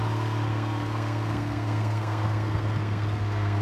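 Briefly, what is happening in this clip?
Large Schlüter tractors' diesel engines running steadily under load while pulling a harrow and a plough through soil.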